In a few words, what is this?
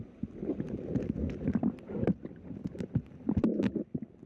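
water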